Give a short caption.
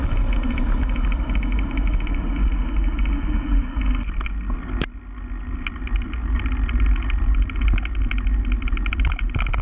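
Wind buffeting an action camera's microphone during a mountain-bike descent, with tyre rumble on the dirt and frequent small knocks and rattles over bumps.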